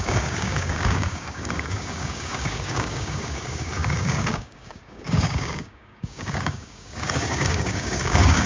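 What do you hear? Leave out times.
Diecast toy cars pushed by hand and rolling across a tabletop: a low rolling sound in a string of short takes, each cutting off abruptly.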